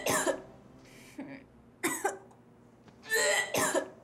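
A person coughing and clearing the throat: four short, harsh bursts spread over a few seconds, the last one longer.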